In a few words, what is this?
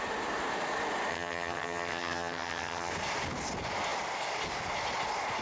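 freight train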